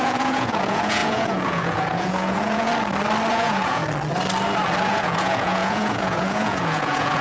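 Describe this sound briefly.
Car engine heard from inside the cabin of a drifting car, running hard, its note rising and falling again and again with the throttle, with tyres squealing as the car slides.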